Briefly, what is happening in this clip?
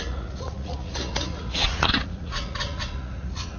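Irregular metal-on-metal clinks and scraping from a Farmall M's muffler being worked loose by hand on its exhaust stack, some clinks ringing briefly, over a steady low rumble.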